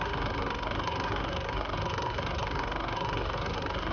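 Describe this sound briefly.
An engine idling steadily, an even running sound with a constant tone that does not change.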